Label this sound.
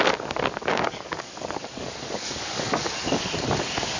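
wind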